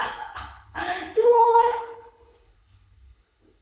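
A woman's voice: a short utterance, then a drawn-out vowel held on one steady pitch for about a second that fades out midway through. After that it is quiet.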